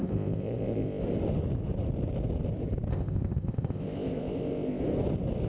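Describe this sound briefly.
Wind rushing over the microphone of a camera carried by a paraglider in flight, a steady, loud low rumble.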